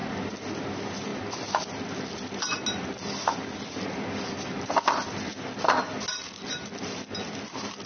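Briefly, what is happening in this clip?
Crushed cornflakes crunching and rustling under a hand as batter-coated potato wedges are pressed and rolled in them, with scattered louder crackles now and then.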